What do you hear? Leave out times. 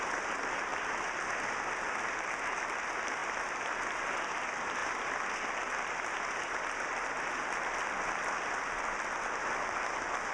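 A large audience and the seated band members applauding together, a long, steady round of clapping.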